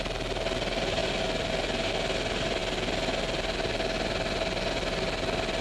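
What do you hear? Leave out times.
Helicopter engine and rotor noise heard from inside the cabin in flight: a steady drone with a constant high whine running through it.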